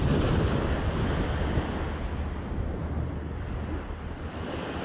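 Small surf breaking and washing up the sand at the water's edge, swelling just after the start and again near the end, with wind rumbling on the microphone.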